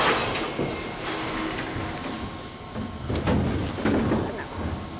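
Refuse lorry's rear bin lift tipping a wheelie bin: a loud rush of rubbish falling into the hopper at the start, then the lorry's steady hydraulic hum. About three seconds in come several sharp knocks and clatters of plastic wheelie bins being handled.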